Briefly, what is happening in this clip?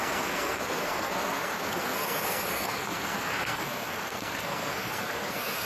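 Small creek trickling over rocks, a steady rush of running water.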